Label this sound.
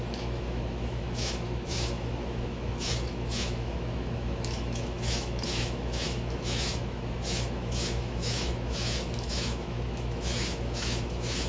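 spray paint can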